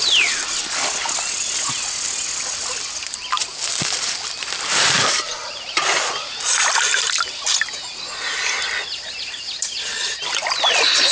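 A stream trickling steadily, with scattered knocks and scrapes, the loudest about five seconds in. A short falling whistle-like call sounds right at the start.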